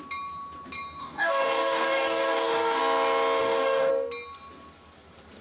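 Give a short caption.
Diesel locomotive's multi-chime air horn blowing a grade-crossing signal.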